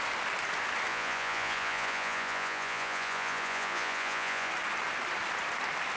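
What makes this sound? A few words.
applause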